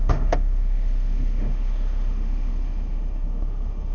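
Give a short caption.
Hood release lever pulled on a 1996 Toyota Estima Lucinda.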